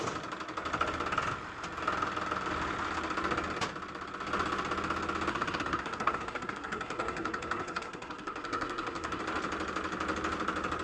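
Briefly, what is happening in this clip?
Small engine running steadily with a fast, even knocking rattle, like a tractor engine.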